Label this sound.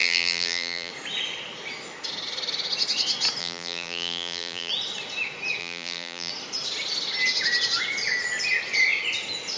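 songbird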